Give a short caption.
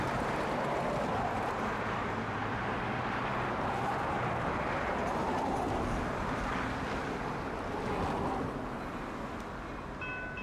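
Diesel locomotive's Nathan P3 air horn.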